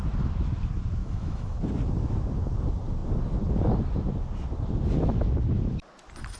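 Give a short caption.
Wind buffeting the camera's microphone.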